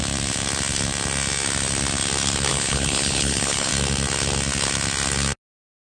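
TIG welding arc buzzing steadily with a hum and hiss; it cuts off suddenly near the end.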